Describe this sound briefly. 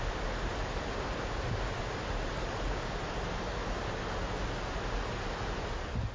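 Rural outdoor ambience: a steady rushing hiss, with four short, high, rapid trills scattered through it.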